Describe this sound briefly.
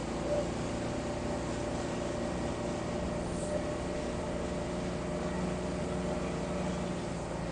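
Suzuki 200 hp four-stroke outboard running steadily at planing speed over the rush of water.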